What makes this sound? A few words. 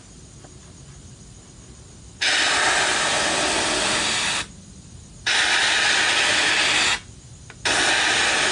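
airbrush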